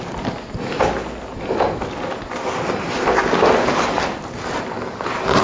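Padded fabric carry bag being lowered onto a desk and handled: rustling and scraping of the cloth in several short bursts, with a longer rustle in the middle.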